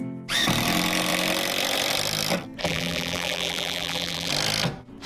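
Cordless drill/driver driving screws into wooden deck boards in three runs, each starting with a short rising motor whine. The first two runs last about two seconds each, and the third begins just before the end.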